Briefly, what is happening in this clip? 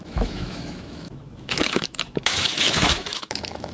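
A plastic piping bag crinkling and rustling as thick batter is handled into it.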